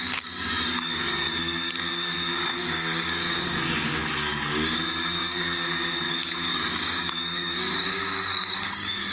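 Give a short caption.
Waterproof quadcopter's electric motors and propellers whining and humming, the pitch rising and falling as the throttle is worked.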